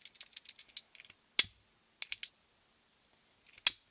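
A handheld lighter being clicked: a sharp click about one and a half seconds in, a couple of lighter clicks a little later, and another sharp click near the end that lights the flame. Before them, a run of quick light ticks in the first second.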